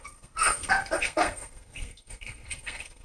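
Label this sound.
puppy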